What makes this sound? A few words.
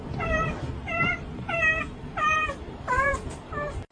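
cat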